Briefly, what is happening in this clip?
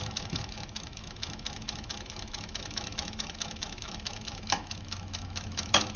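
Consew 282R-1 industrial postbed needle-feed sewing machine stitching through a bag at a steady run.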